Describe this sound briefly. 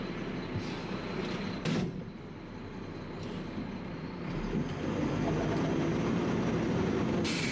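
Front-loading garbage truck's diesel engine running, heard from inside the cab, with a few clanks and short hisses of air along the way.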